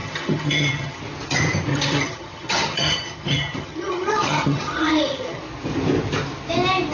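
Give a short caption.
Scattered clicks and clatter of hard plastic Hot Wheels Ultimate Garage parts being handled and fitted together, with people talking.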